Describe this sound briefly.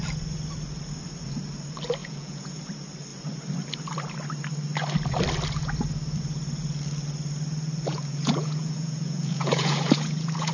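A hooked peacock bass thrashing and splashing at the water's surface during the fight.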